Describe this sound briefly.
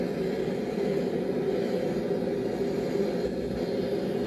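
Forge running steadily and loudly while a knife blade heats toward quenching temperature.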